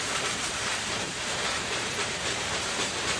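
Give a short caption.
Covered hopper cars of a freight train rolling past close by: a steady rumble of steel wheels on rail with a continuous rapid clickety-clack.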